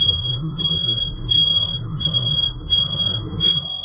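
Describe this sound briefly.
Household smoke detector alarm going off.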